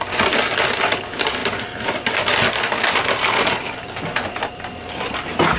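Brown paper takeout bag rustling and crinkling as it is handled, a dense run of small crackles.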